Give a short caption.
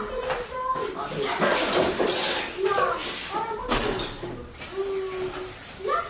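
Dishes and a pan clinking and clattering as they are handled at a kitchen sink, with a few sharp knocks, over a child's voice.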